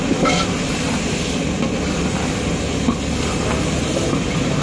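Long metal ladle stirring tomatoes through hot oil in a large aluminium cooking pot, with a few sharp knocks of the ladle on the pot a little over a second apart. Under it runs a steady noise of frying and the gas burner.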